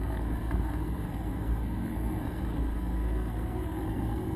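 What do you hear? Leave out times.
Rotax engine of a Cessna 150 running steadily at low power with the propeller turning, heard from inside the cockpit.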